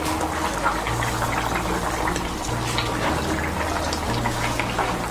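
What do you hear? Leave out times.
Thin curry gravy bubbling at a simmer in a pan, with many small scattered pops.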